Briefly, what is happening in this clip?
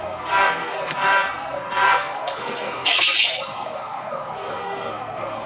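Emergency sirens and car alarms wailing and warbling together.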